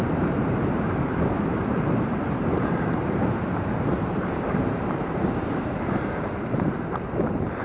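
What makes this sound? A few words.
wind noise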